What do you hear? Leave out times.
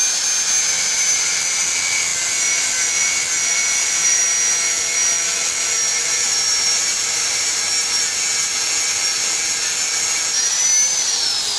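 Electric angle grinder with a cutting disc starting up and running at a high, steady whine while cutting a 5 mm steel plate.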